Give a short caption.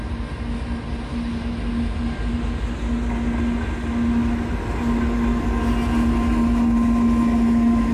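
A freight train rolls past close by, its wheels clicking over the rail joints.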